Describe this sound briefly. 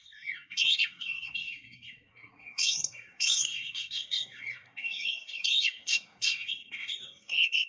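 Oriental magpie-robin (kacer) singing continuously: fast runs of varied whistled notes and rising and falling sweeps, in bursts with short pauses between them.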